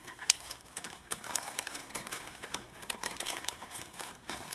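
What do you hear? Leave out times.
Plastic strapping band strips crinkling and clicking as they are woven over and under one another and pushed into the weave, in irregular sharp clicks.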